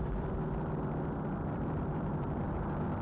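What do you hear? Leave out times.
Car engine and road noise heard from inside the cabin while driving in traffic, steady throughout.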